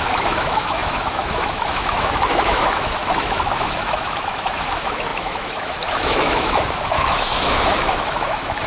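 Shallow creek water running over gravel and cobbles, a steady rushing, with two brief louder swells of hiss about two-thirds of the way through.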